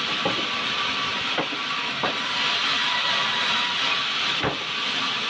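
Large sawmill band saw running and cutting timber lengthwise, a steady loud hiss of the blade in the wood, with four short knocks of timber against the saw table spread through it.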